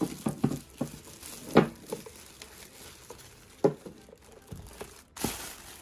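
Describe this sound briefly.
Unpacking a new electric kettle: wrapping crinkles and tears as parts are taken out.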